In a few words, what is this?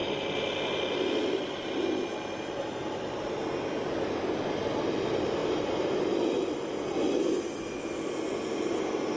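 RC truck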